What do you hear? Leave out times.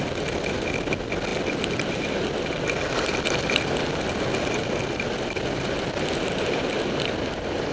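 Steady rush of wind over a helmet-mounted camera during a downhill ski run, mixed with the skis sliding on snow.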